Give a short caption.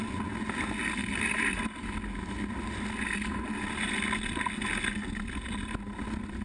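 Steady rush of water and spray as a board skims across the water behind a tow rope, with wind buffeting the microphone.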